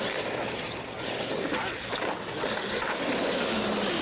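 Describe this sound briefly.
Radio-controlled monster trucks racing on concrete: motors whining and tyres rolling, with several sharp knocks as the trucks bounce over the lane ramps.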